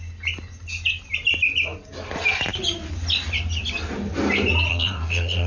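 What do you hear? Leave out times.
Young Aseel chickens peeping: many short, high chirps in quick succession, on and off.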